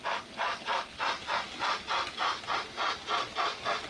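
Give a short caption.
DCC sound decoder of a Bachmann OO gauge GWR Dukedog (Earl class) 4-4-0 steam locomotive, playing its exhaust chuffs through the model's small speaker as it runs.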